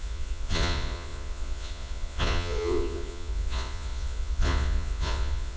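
A footvolley ball struck by players during a rally: five sharp thuds over about five seconds, each echoing in the large hall.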